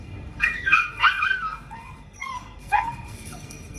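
French bulldog barking in a quick run of about seven high-pitched barks, starting about half a second in and stopping about three seconds in. The dog is reacting to a bicycle, typical of its urge to chase bikes.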